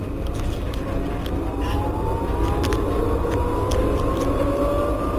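Alstom Citadis 302 tram's traction drive whining as it pulls away: two tones rising slowly and steadily in pitch as the tram gathers speed, over a low rumble, with a few sharp clicks.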